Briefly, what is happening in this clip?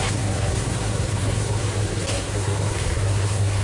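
Steady electric hum of the linear air pumps that run the fish-pond aeration, a constant low drone with a few faint clicks over it.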